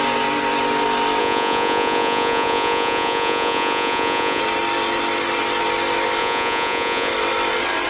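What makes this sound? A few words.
jigsaw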